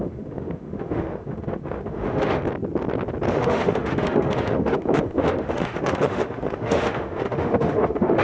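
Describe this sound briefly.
Wind buffeting the microphone in gusts.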